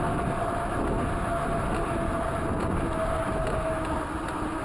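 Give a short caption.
Mountain bike, a Raleigh Talus 29er, rolling along an asphalt trail: steady wind and road rumble.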